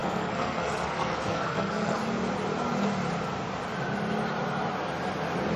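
Wok over a high gas burner flame: a steady, loud roar of the burner mixed with the sizzle of chilies and green onion frying in hot oil.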